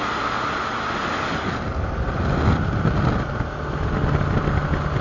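Wind rushing over the microphone of a camera on a moving motorcycle, with the motorcycle's engine and road noise underneath. About two seconds in the high hiss drops away and a low rumble takes over.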